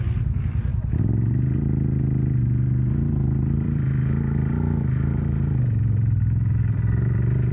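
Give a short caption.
ATV engine held at steady high revs as the quad works through deep mud, with other quads running underneath.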